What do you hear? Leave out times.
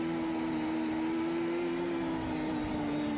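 A 1979 Scorpion Whip TKX snowmobile's two-stroke engine running under way on the trail, its pitch mostly steady with several brief rises as the throttle is opened, heard from the rider's seat and sped up to double playback speed.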